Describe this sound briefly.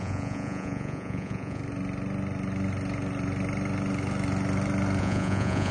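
Briggs & Stratton single-cylinder engine on a Toro 22-inch Recycler walk-behind mower running steadily at cutting speed while it mows grass, with the engine note holding an even pitch.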